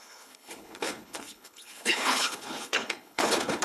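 Welded metal door panel scraping and knocking against the school bus's steel body as it is slid into its opening. There are several knocks and scrapes, with the loudest clank about three and a half seconds in.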